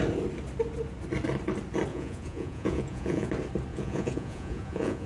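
Fabric scissors snipping through printed cotton fabric in a series of short, irregular cuts.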